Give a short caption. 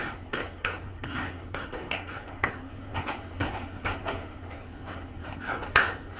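Steel ladle stirring and scraping fried mushroom pieces in thickening masala gravy in a kadai, with irregular clinks and scrapes against the pan.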